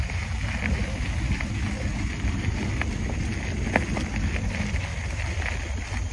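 Mountain bike being ridden along a dirt trail: steady low wind rumble on the microphone and tyre noise, with a few sharp clicks and rattles from the bike over bumps.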